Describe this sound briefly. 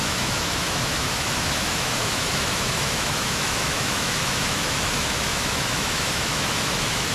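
Kawada Todoroki Falls: a waterfall rushing loudly and steadily, heard close up from the rocks beside it.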